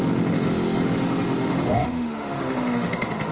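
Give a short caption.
Yamaha YL2C Trailmaster 100's single-cylinder two-stroke engine running on the stand.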